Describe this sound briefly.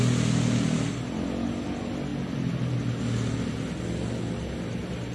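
Motorcycle engines running and revving, rising and falling in pitch.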